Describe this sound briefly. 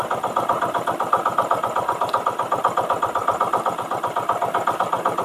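Motorized outrigger boat's (bangka's) engine running steadily under way, with a fast, even pulse.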